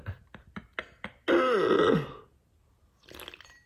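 A man drinking from an aluminium energy drink can: small clicks and sips at the rim, then a short voiced sound from his throat that falls in pitch, about one and a half seconds in. Faint gulping follows near the end.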